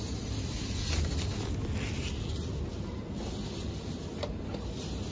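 Steady low background hum of a supermarket, with a few faint light clicks or rustles.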